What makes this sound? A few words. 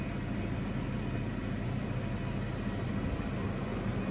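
motor hum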